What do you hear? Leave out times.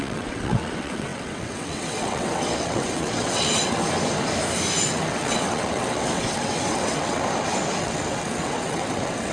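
Road traffic idling at a level crossing with the barriers down.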